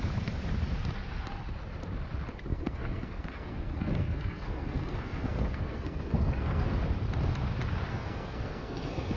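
Wind buffeting a moving action camera's microphone on a fast mountain-bike descent, over the steady rumble of tyres rolling on a dirt trail, with small scattered clicks and rattles from the bike.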